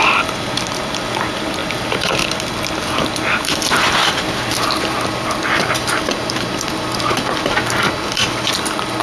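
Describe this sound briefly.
Shetland sheepdog puppy gnawing on a large rawhide chew: irregular clicks and crunches of teeth on the hide, coming in bunches with short pauses between them.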